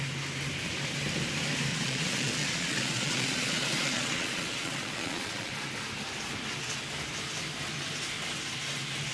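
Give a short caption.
Model trains running on the layout's track: a steady rushing rattle of small wheels on the rails over a low electric-motor hum, swelling and easing a little as the trains pass.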